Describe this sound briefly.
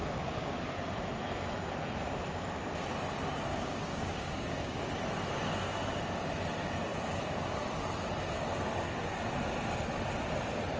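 McDonnell Douglas MD-80 jet running on the ramp: a steady rumble and hiss with a faint high whine over it, while the airliner is moved on a tug's towbar.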